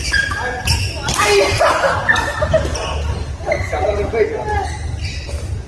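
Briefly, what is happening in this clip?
Badminton rackets striking a shuttlecock: sharp hits at irregular intervals, echoing in a large hall, over a low steady hum and people's voices.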